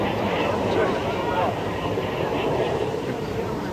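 Indistinct voices of people talking, not clear enough to make out words, over a steady low rumble of outdoor street noise.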